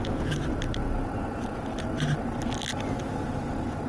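Vehicle engine idling, a steady low rumble heard from inside a car behind the windscreen, with a few scattered short clicks.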